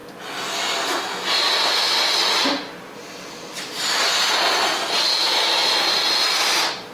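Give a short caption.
Latex balloons being blown up by mouth.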